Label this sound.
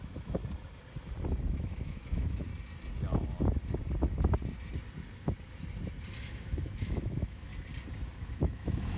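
car engine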